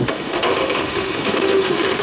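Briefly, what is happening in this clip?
Handling noise from a rain-wet camera being picked up and repositioned: close, irregular clicks, knocks and rubbing on the microphone, with raindrops tapping on the camera body.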